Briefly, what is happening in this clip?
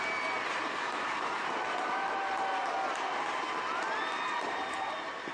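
Audience applauding and cheering, with whoops and shouts over the clapping.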